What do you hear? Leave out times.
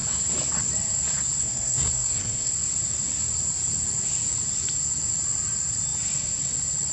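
Insects buzzing in one steady, high-pitched drone, over a low rumble that fades a little.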